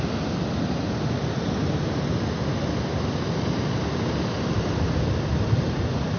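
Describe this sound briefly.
Steady city traffic hum, a continuous low rumble with no distinct events.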